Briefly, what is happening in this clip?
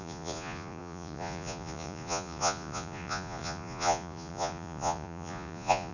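Thin knife filleting a yellow perch on a plastic cutting board: faint scrapes and small ticks as the blade cuts along the fish.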